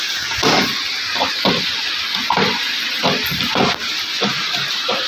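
Short, irregular scrapes of a screwdriver working at a tight, rusted screw on a washing machine's wash motor mount inside its plastic base, with one sharp click about three and a half seconds in.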